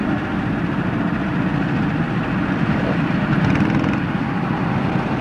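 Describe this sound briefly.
Small go-kart engines running as the karts lap the track. The engine pitch rises and falls, and the sound swells briefly a few times as karts pass closer.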